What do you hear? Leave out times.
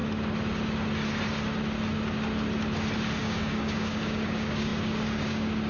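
Wood chipper's engine running steadily at a constant speed, a loud even drone with no load changes.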